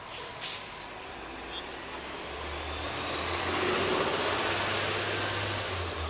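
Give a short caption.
A vehicle passing on the street.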